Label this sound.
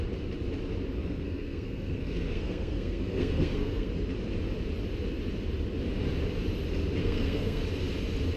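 freight train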